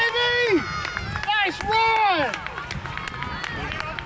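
Excited shouting from sideline voices: several loud, drawn-out yells in the first half, each rising and falling in pitch, then fainter calls, over scattered sharp ticks.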